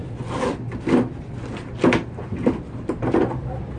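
Irregular handling noises: about five short clatters and rustles from tools being picked up and set down on a workbench.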